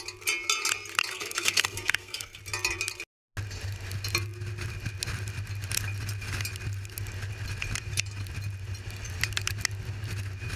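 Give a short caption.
Tornado winds buffeting a ground-level probe's microphone.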